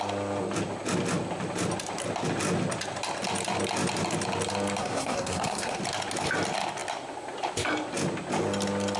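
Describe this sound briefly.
King TB4 ATLC tablet counter running: tablets rattle and click steadily as they are fed around its rotating disc and drop through the counting chutes into plastic jars. A machine hum with several steady tones cuts in and out several times over the clatter.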